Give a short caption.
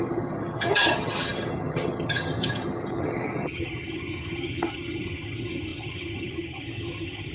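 Cooking oil poured into an aluminium kadhai, a soft trickle of liquid with a few sharp clinks.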